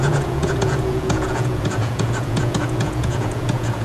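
A stylus writing by hand on a tablet surface: a quick, irregular run of small scratches and ticks as the letters are drawn, over a low steady hum.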